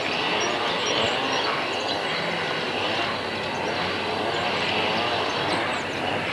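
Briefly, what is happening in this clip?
Steady outdoor background noise.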